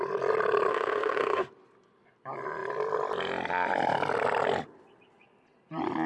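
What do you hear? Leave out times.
Camel groaning in a run of about seven calls: a short one.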